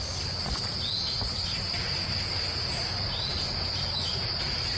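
Steady high-pitched trilling of insects in the forest, with a few footsteps on the log steps of a dirt trail in the first second or so, the first one close and the loudest.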